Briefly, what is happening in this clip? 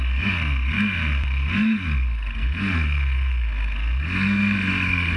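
Single-cylinder four-stroke engine of a YCF 125cc pit bike, heard from a camera mounted on the bike.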